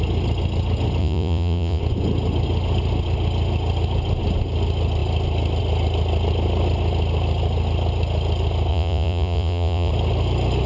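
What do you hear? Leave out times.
Cessna 152's four-cylinder Lycoming engine and propeller running steadily at taxi power, heard from just outside the fuselage under the wing.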